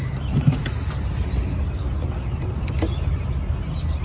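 Steady low hum with a few faint clicks and taps from hand tools and small parts being handled under the hood, as a flathead screwdriver and a plastic radiator bleeder screw are readied.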